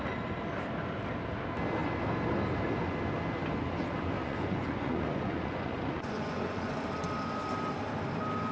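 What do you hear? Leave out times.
Heavy quarry machinery such as excavators and loaders running in a steady mechanical din that shifts abruptly several times.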